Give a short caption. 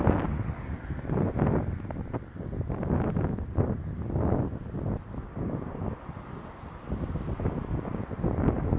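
Wind buffeting a moving rider's camera microphone in uneven gusts, over the noise of road traffic as a car passes close by.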